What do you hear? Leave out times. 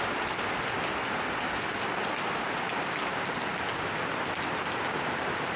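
Steady rain falling, a constant hiss with fine patter.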